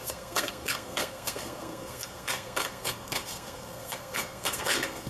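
A deck of tarot cards being shuffled in the hands, giving a quick string of crisp card snaps, about three a second.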